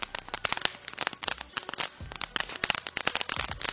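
Four-elements ground fountain spraying sparks with its crackling effect: a dense, fast, irregular stream of crackling pops.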